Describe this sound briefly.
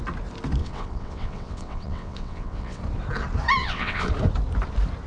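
A large dog and a jagdterrier puppy playing at close range.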